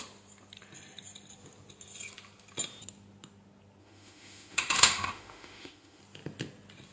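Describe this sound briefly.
Small workbench handling noises: light clicks and scrapes as a thin jumper wire and a remote control's circuit board are handled.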